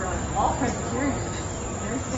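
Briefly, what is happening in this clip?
A steady high-pitched insect chorus running throughout.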